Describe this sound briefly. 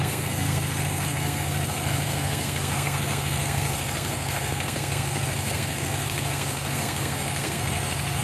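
Band sawmill running steadily as its blade saws a slab off a log: a loud, even machine hum with no pauses.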